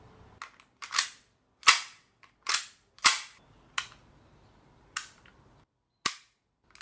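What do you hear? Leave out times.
Sharp clicks from handling a KWA-built Umarex MK23 gas blowback airsoft pistol and its magazine, as BBs are pressed into the magazine one at a time.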